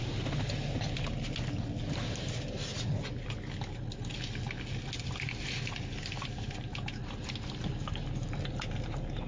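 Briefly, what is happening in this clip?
A pug licking and lapping frozen yogurt from a squeeze tube: many quick wet tongue smacks and clicks over a steady low hum.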